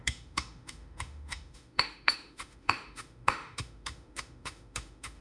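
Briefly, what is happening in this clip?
Stone pestle pounding chopped lemongrass, chilli, turmeric and shallots into a spice paste in a granite mortar.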